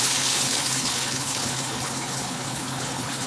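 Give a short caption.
Blended red chile salsa sizzling in hot oil in a pot as it is poured over browned garlic and onion, with fine crackles. The sizzle fades steadily as the salsa settles in the pot.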